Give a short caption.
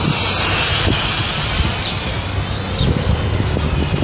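Wind buffeting the microphone in gusts, with three stronger swells spread through, over a steady hiss.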